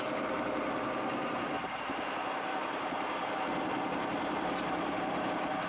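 Tree CNC knee mill running a CNC program: a steady mechanical hum with a whine at several pitches from the running spindle and axis drives.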